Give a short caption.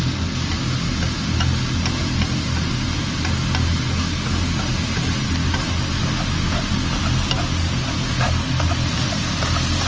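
Minced pork with shiitake mushrooms and onion frying steadily in a wok as it is stirred with wooden chopsticks, with light clicks of the chopsticks against the pan. A steady low hum runs underneath.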